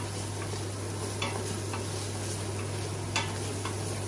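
Diced smoked bacon lardons sizzling as they brown in an Instant Pot's stainless steel inner pot on sauté, stirred steadily with a spoon. The spoon scrapes sharply against the pot twice, about one and a half seconds in and again near the end.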